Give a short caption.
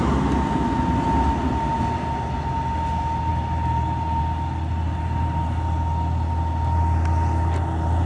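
Heavy Hino diesel trucks labouring up a steep grade in low gear: a loud steady engine drone under a steady high whine, the "scream" of trucks climbing under load.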